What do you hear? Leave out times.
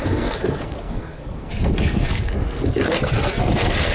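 Wind buffeting the microphone in strong gusts, over the wash of sea water.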